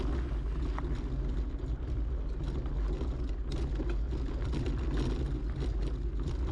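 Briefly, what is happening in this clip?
Mountain bike ridden along a dirt trail: wind buffeting the microphone and a steady tyre rumble, with frequent sharp clicks and rattles from the bike over the ground.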